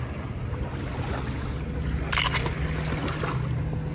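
Steady low hum with a short cluster of sharp clicks a little over two seconds in.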